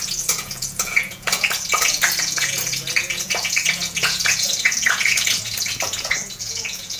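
Dried red chillies frying in hot mustard oil in a steel kadai: a steady sizzle with many small crackles and pops.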